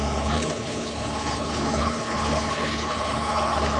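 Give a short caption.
Diesel engine of a JCB 3DX backhoe loader running steadily at a work site. Its note and level shift a few times as the load changes.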